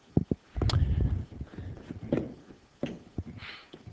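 A few scattered light clicks and knocks, with a brief low rumble about a second in.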